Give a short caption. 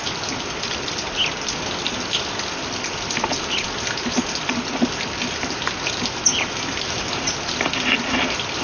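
Outdoor woodland ambience: a steady hiss scattered with many short high ticks and brief chirps of small birds.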